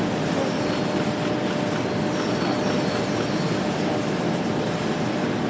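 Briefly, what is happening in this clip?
Steady street noise with a low engine hum from a waiting vehicle, under faint background voices.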